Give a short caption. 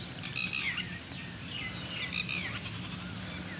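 Birds calling faintly.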